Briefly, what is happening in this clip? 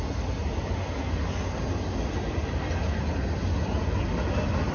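Empty intermodal well cars of a freight train rolling past: a steady low rumble of wheels on rail.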